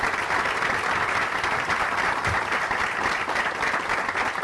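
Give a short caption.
Audience applauding.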